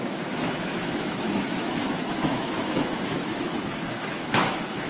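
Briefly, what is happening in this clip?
Battery-powered toy car running, a steady motor whir and rumble.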